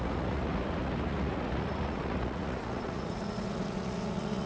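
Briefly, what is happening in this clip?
DJI Phantom 2 quadcopter's motors and propellers, heard from its on-board camera as a steady loud whirring with a low hum.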